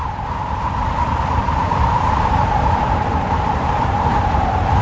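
Steady wind over open ground, with a low rumble under a hollow, whistling hiss, swelling up over the first second and then holding steady.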